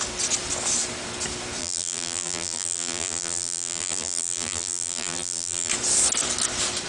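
Close handling noise from hands turning and rubbing a small brass chemical-pump part: scratchy rustles through the middle, then two sharp clicks near the end.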